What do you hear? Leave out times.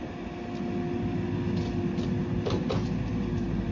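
JCB 4CX backhoe loader's diesel engine running steadily under load while its hydraulics swing and tip the backhoe bucket. The engine note dips briefly a few times, and sharp clanks come now and then.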